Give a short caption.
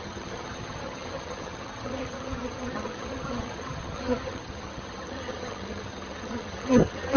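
Swarm of honeybees humming steadily at close range as they crowd over the hive's top bars.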